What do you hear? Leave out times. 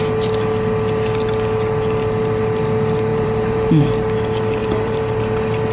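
A steady electrical hum, with soft eating sounds over it.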